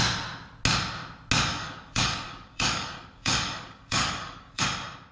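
Hammer blows on a metal punch driving a press-fit wrist pin out of a Dodge 4.7L V8 piston: about nine sharp, evenly spaced strikes, roughly one every two-thirds of a second, each ringing briefly.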